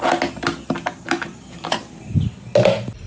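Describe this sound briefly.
Kitchen utensils clinking and knocking as cooked rice is spooned into a lunch box.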